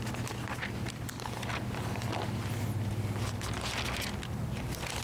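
Thin Bible pages being leafed through close to a microphone: a run of paper crackles and swishes, busiest about two thirds of the way in.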